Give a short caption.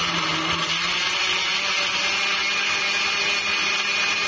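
Countertop blender motor whirring steadily as it blends fruit, milk and ice into a shake.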